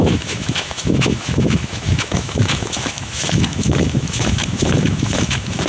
Sound effects > Human sounds and actions
Half-sprinting on a concrete floor in work shoes... Recorded with Dolby On app, from my phone